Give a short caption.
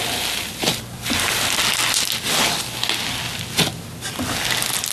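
Slime packed with fake plastic snow being squeezed and pressed by hand, crunching and crinkling.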